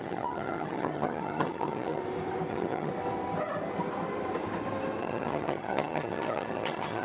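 Sotetsu old 7000 series electric train running, heard from inside the motor car: wheels clacking over rail joints, with several sharp clicks about five and a half to six and a half seconds in, over a steady hum of the Hitachi GTO-VVVF inverter and traction motors.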